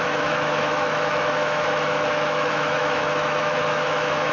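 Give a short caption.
Engines idling steadily, as from fire engines standing at the scene.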